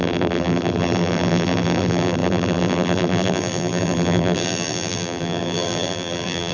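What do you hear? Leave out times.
Empty covered hopper cars of a BNSF grain unit train rolling past at speed: a loud, steady rumble of steel wheels on rail.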